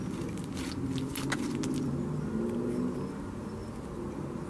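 Creamy butter slime being stretched, folded and squished by hand, giving a few short sticky clicks and pops, the sharpest about one and a half seconds in. Underneath runs the steady low rumble of passing cars.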